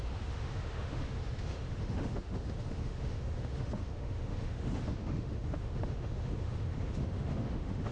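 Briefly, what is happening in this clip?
Wind buffeting the microphone of a moving camera: a loud, steady low rumble.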